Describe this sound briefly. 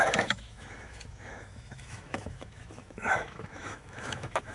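Hands working plastic clips, brackets and wiring under a VW Golf Mk5 dashboard: irregular rustling, scraping and short clicks that come and go in bunches, with heavy breathing.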